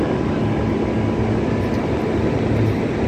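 Steady low rumbling outdoor background noise on an open beach, from surf and wind, with no distinct events.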